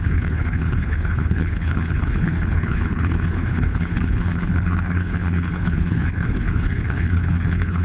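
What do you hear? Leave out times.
Arctic Cat snowmobile running at a steady cruising speed.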